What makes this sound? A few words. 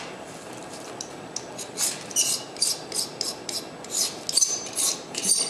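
plaster scraping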